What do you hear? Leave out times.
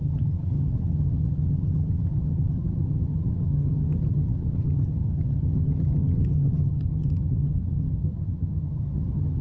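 Volvo car heard from inside the cabin while driving on a wet road: a steady low rumble of tyres and engine, with a few faint ticks of rain hitting the windshield.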